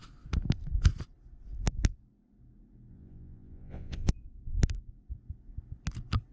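Irregular sharp clicks and knocks, about a dozen and some in quick pairs, with a short rustle near the start: handling noise close to the microphone.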